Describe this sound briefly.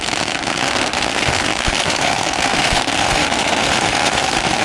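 A roll of about sixteen thousand firecrackers going off in a continuous rapid string of bangs.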